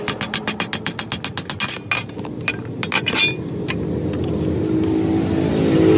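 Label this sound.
hammer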